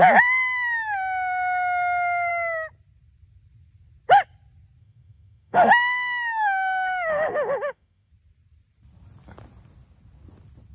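Hand-blown coyote call imitating coyote howls to draw a coyote in. There are two long, loud howls, each swooping up and then holding before sliding down a step in pitch, with a short yelp between them. The second howl ends in a wavering, breaking warble.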